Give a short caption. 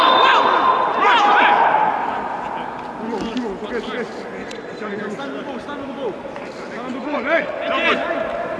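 Players and coaches shouting to each other across a football pitch in an empty stadium, with thuds of the ball being kicked.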